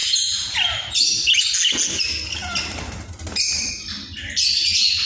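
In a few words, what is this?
budgerigar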